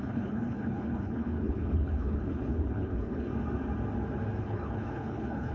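Sound-design drone from a light-projection show's soundtrack: a loud, steady low rumble with sustained tones held over it.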